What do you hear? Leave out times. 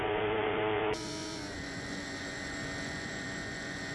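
Brushless electric motor and propeller of a Bixler 3 foam RC plane whining steadily in flight, heard through the onboard camera, its pitch stepping up and down a few times with the throttle.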